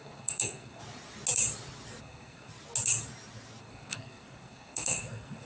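Computer mouse button clicked four times, a second or two apart, each a short click with a quick press-and-release double tick.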